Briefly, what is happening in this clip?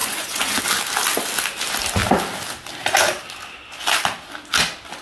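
Plastic parcel wrapping crinkling, scraping and tearing as it is cut and pulled open with a box cutter, with several sharp clicks among the irregular rustles.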